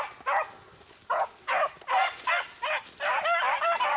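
Beagle hounds baying: a run of short pitched barks, about two or three a second, that turns into a denser, continuous stream of drawn-out bays about three seconds in.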